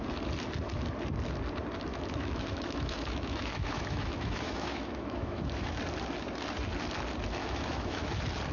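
White plastic packaging bags and their clear plastic wrapping crinkling and rustling as hands handle them: a continuous crackle, busiest in the middle.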